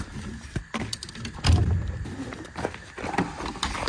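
Orange ratchet tie-down strap being released and pulled off a flatbed trailer: scattered clicks and metallic rattles from the ratchet buckle and hook on the steel deck, with one louder knock a little under two seconds in.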